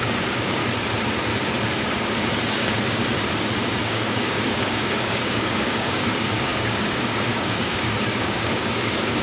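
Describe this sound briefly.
Steady rushing of a waterfall pouring over a stone wall onto rocks, unchanging throughout.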